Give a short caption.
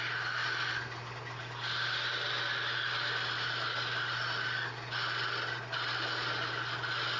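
Wood lathe running with a steady low hum while a hand-held turning tool cuts a small spinning hard-maple spindle.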